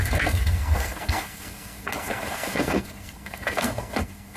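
Someone rummaging through workshop storage off to one side: a string of knocks, clunks and rattles as things are shifted about, with a low rumble in the first second.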